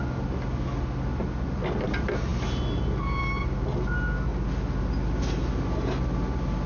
Berlin: Vermessungspunkt Maybachufer / Bürknerstraße - Klangvermessung Kreuzkölln ::: 20.09.2013 ::: 13:22